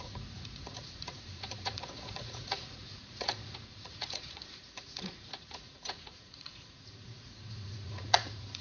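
Scattered light clicks and fabric rustle as bias tape and cloth are lined up under a domestic sewing machine's presser foot, with a faint low hum from the machine in two short spells. A sharper click comes about eight seconds in.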